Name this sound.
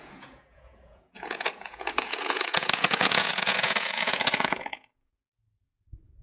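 beans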